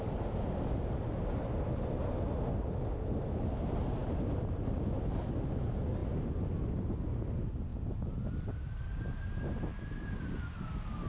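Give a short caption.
Steady road and wind noise from a moving car.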